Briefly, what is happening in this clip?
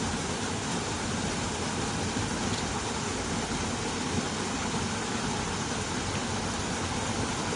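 Steady rush of small waterfalls spilling into a shallow rocky pool: an even, unbroken noise.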